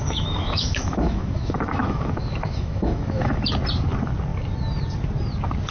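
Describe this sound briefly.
Birds chirping over and over in short high calls, with scattered clicks and smacks from someone eating by hand, over a steady low rumble.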